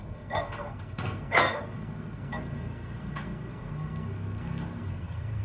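Porcelain teaware being handled: a few separate sharp clinks and knocks, the loudest just under one and a half seconds in.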